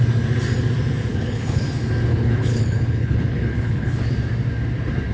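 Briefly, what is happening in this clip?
Freight train passing.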